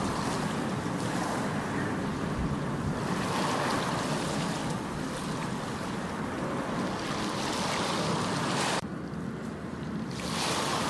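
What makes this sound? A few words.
noise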